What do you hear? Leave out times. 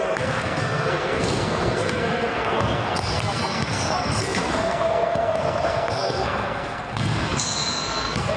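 A basketball bouncing on a hardwood gym floor during dunk attempts, with people's voices talking indistinctly.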